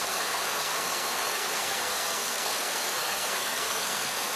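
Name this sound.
combine harvester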